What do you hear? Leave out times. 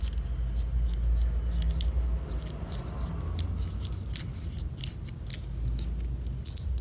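Hands handling packaging: scattered small clicks and crinkles.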